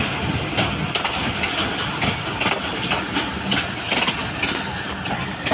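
Passenger train running along the track, heard from a carriage window: a steady rumble with sharp wheel clatter over the rail joints, about two knocks a second.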